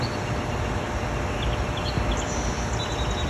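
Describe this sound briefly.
Steady outdoor background noise, heaviest in the low rumble.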